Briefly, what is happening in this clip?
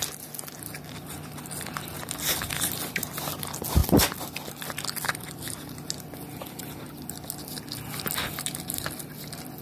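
A puppy licking peanut butter off the camera right at the microphone: a run of wet licking and smacking.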